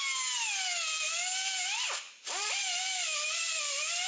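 Air-powered cut-off wheel whining as it cuts through taped braided stainless steel fuel hose; the pitch sags under the load of the cut. It stops briefly about two seconds in, then spins up and cuts again.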